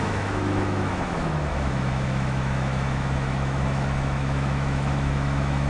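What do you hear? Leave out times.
Isuzu KB300's 3.0-litre four-cylinder turbo-diesel engine and exhaust, heard from beneath the truck.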